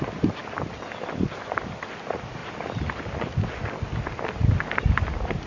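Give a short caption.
Footsteps and the rustle of a puffer jacket against a handheld camera as a person walks, heard as irregular dull thumps and scuffs.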